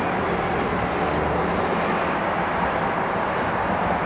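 AgustaWestland AW139 twin-turbine helicopter climbing away after take-off: a steady mix of rotor and engine noise that holds an even level.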